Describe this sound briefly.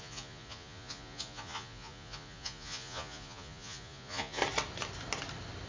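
Fingernails picking and peeling the paper backing off small adhesive foam squares on a cardstock piece: a scatter of soft ticks and scratches.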